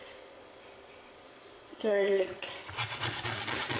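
Garlic being grated on a metal box grater: quick rasping strokes, about five a second, starting about three seconds in.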